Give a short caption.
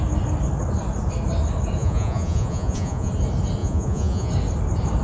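Crickets chirping steadily in a continuous high trill over a low steady rumble.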